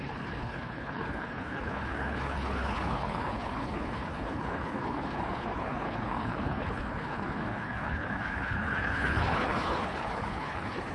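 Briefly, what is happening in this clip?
Boeing 787-8 Dreamliner airliner's jet engines on landing approach.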